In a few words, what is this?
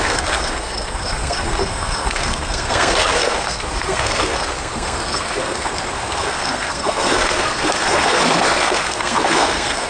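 water splashing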